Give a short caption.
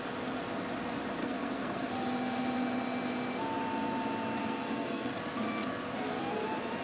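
RepRap Mendel Prusa 3D printer's stepper motors whining as the print head and bed move.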